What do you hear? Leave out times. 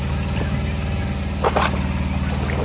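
A small engine running at a steady idle, with four brief splashes from the mass of small fish thrashing at the surface in the net.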